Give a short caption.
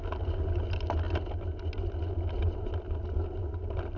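Gusty wind buffeting the microphone and water rushing against the hull of a Tiwal 3 inflatable dinghy under sail: a steady low rumble broken by scattered sharp knocks.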